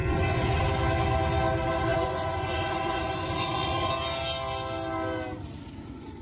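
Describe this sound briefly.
Diesel freight locomotive's air horn sounding a chord at a grade crossing.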